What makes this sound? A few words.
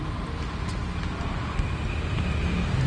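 rumble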